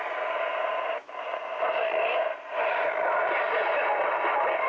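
1940 Philco 40-180 tube radio playing through its speaker: hissy, distorted, narrow-sounding audio with two brief dropouts, about a second in and again near three seconds. The freshly repaired set plays, but it doesn't sound good.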